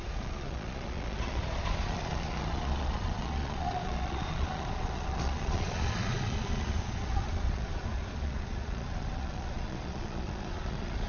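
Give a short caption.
Road traffic at a tram level crossing: a steady low rumble of passing vehicles and a tram crossing the road.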